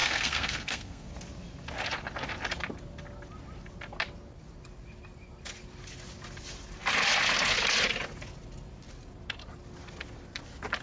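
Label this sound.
stones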